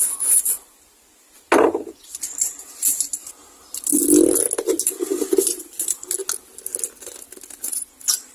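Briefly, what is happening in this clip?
Irregular rustling and scraping from hands handling craft materials on a workbench.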